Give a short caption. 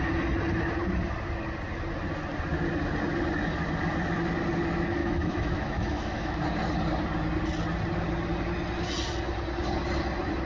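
Heavy-duty tow truck's diesel engine running steadily under street traffic noise.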